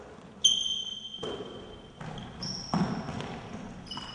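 A basketball being bounced, passed and caught on a hardwood gym floor: about six sharp thuds, each echoing in the hall, with high-pitched squeaks ringing over several of them.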